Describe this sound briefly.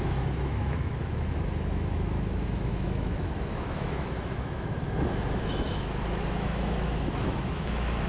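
Yamaha 125cc single-cylinder scooter engine running steadily at low speed, heard from the rider's seat with road noise and the engines of surrounding motorbike traffic.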